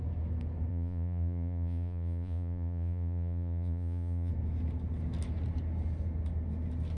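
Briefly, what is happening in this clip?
Class 170 Turbostar diesel multiple unit heard from inside the carriage as it pulls away and runs: the underfloor diesel engine drones steadily under power, with a deep hum and the running noise of the train.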